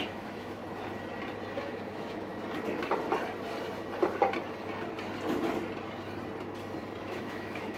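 A gas stove burner under a large steel pot runs with a steady rushing noise. A few sharp clinks and scrapes of metal on the pot break through it now and then.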